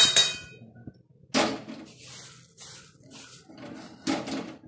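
A steel spoon scraping dry-roasted cumin and shahjeera seeds out of a steel kadhai and tapping it clean against the pan and bowl: a ringing clink near the start, then several short scraping strokes with the seeds rattling.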